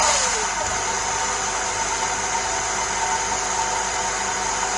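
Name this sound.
lathe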